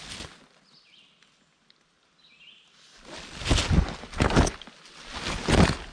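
Footsteps crunching through leaf litter on a forest trail, irregular and loud from about three seconds in. Before that is a near-quiet stretch with a couple of faint bird chirps.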